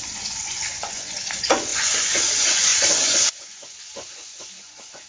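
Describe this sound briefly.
Chopped cabbage, carrot and beans sizzling in hot oil in a kadai as they are stirred with a wooden spatula, with a few knocks of the spatula. The sizzle grows louder.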